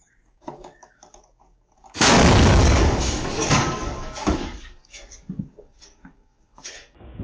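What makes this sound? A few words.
tyre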